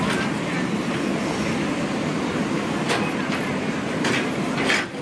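JCB 3DX backhoe loader's diesel engine running steadily under load as the backhoe digs into rubble, with several short clanks of the bucket and stones scattered through it.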